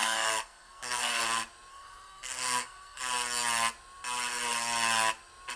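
Handheld rotary tool with a small grinding bit running against a trombone's silver-soldered socket and flange joint, a high whine in about six short runs of roughly a second each with brief pauses between them. The tool is grinding away excess silver-solder build-up to rough-shape the joint.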